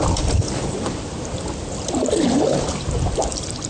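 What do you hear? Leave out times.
Canoe paddle strokes in floodwater: about five separate splashing, trickling swishes.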